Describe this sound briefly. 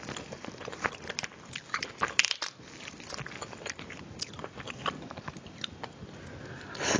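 Boiled mala crayfish (crawfish) being peeled and eaten by hand: the shells crack and snap in many sharp, irregular bursts, mixed with chewing.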